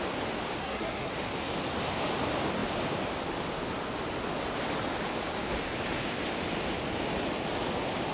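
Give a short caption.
Sea waves breaking and washing up a sandy beach.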